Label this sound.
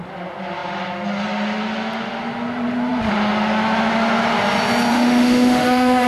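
rally car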